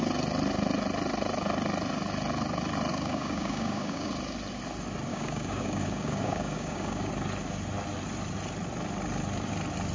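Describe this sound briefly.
Helicopter hovering, its rotor and turbine engines running steadily.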